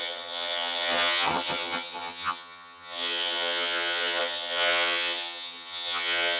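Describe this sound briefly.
Many small beads rolling and rattling around a plastic bowl as it is swirled.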